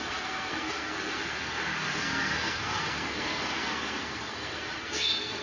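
Steady mechanical rumble of passing vehicle traffic, with a brief high-pitched squeak about five seconds in.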